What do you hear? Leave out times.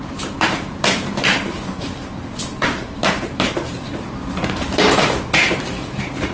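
Tarot cards being shuffled and handled off-camera.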